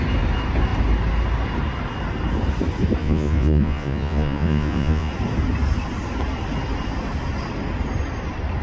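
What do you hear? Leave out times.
Wind buffeting the microphone over a steady low outdoor rumble.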